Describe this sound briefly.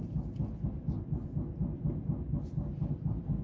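Passenger train heard from inside the carriage while it runs at speed: a steady low rumble with fast, continuous clatter of the wheels over rail joints and switches.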